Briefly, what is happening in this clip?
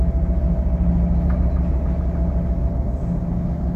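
Steady low rumble and hum of a standing train, with a constant mid-pitched tone held over it and a few faint ticks.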